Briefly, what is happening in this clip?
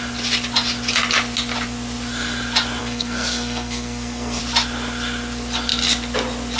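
Small clicks and taps of hand-handled parts: small black fittings worked off a rotary-tool drill-press holder and set down on a wooden bench.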